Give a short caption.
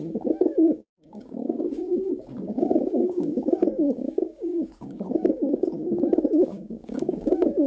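Pigeons cooing in low, continuous repeated phrases.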